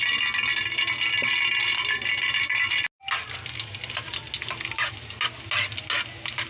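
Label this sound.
frying pan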